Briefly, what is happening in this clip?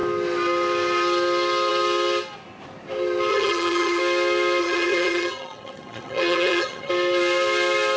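Miniature steam locomotive's chime whistle sounding four blasts, long, long, short, long, the grade-crossing signal, each blast a chord of several notes together. The train's wheels click over the rail joints before and after.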